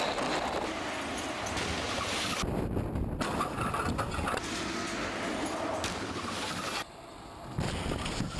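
Heavy trucks running, as a loud rough rumbling noise broken by several abrupt cuts between clips. A few sharp bangs come near the end, then it drops much quieter.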